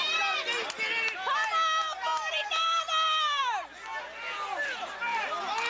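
Spectators at a football game shouting and cheering during a play, several high-pitched voices overlapping, with long drawn-out yells about one and a half to three and a half seconds in.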